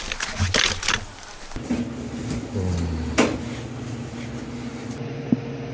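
A folding camping chair being handled: rustling fabric, with a loud click from its frame about half a second in. From about one and a half seconds in, a steady low mechanical hum with a few light clicks takes over.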